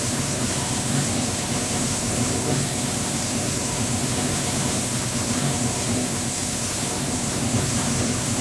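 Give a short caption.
Steady electrical mains hum, an unchanging low buzz with its overtones and nothing else: the footage has no sound of its own, so only the hum of the playback and transfer is heard.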